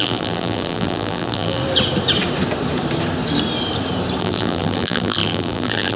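Ignition coil pack being pressed into place and its electrical connector handled: light plastic clicks and taps, with one sharp click near the start and two close together about four and a half seconds in, over a faint steady background hum.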